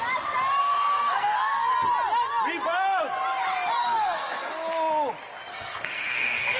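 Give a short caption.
Basketball shoes squeaking on a hardwood gym floor in a run of short squeals, over steady crowd chatter.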